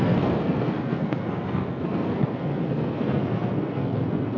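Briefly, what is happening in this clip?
Steady rush of wind over a handheld phone microphone while snowboarding, mixed with the hiss of the board sliding through powder snow.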